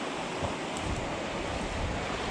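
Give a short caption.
Steady rushing of a fast, clear mountain river running over rocks, with wind buffeting the microphone in low, uneven gusts.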